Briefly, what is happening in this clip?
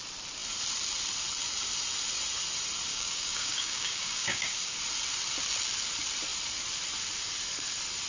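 Vegetables (bean sprouts, cabbage and a shiitake mushroom) sizzling on a hot iron griddle plate over a portable gas stove.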